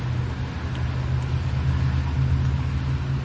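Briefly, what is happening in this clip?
Car interior while driving in the rain: a steady low rumble of engine and road noise through the cabin.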